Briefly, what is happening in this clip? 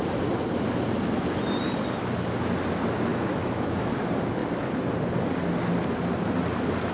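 Powerboat engines running at speed, under the rush of their hull wake and spray, with wind on the microphone.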